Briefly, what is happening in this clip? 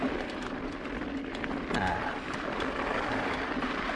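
Mountain bike rolling slowly along a rocky dirt trail: a steady rush of knobby tyres on gravel with many sharp ticks and rattles from the bike.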